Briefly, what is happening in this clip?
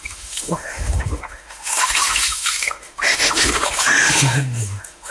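Shallow water splashing and sloshing as a fishing net is drawn through it by hand.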